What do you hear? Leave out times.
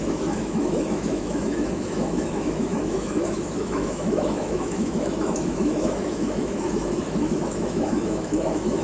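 Aquarium water circulation: a steady splashing and bubbling of water from the tank's filter and air line.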